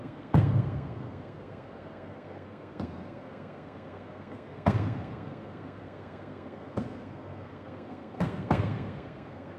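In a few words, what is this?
ball impact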